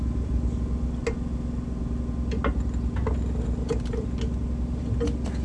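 Irregular light clicks and ticks over a steady low hum as the car is let down on its lift, settling the rear suspension so the shock's lower mount lines up with its bolt.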